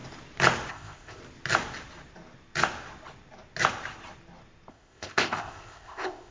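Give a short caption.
Kitchen knife slicing leeks on a cutting board.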